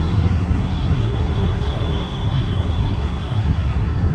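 Outdoor city ambience: a steady low rumble of distant road traffic, with a faint thin tone between about one and three seconds in.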